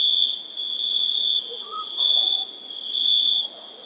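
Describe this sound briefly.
Crickets chirping in a dense chorus.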